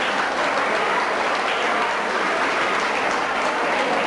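An audience clapping steadily.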